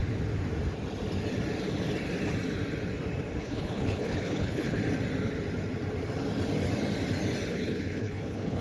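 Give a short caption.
Passenger coaches of a departing train rolling past on the rails: a steady rumble of wheels on track.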